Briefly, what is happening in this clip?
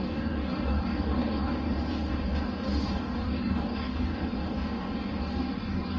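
Diesel engine of a Hino Blue Ribbon RC monocoque route bus running steadily while the bus is under way, heard from on board.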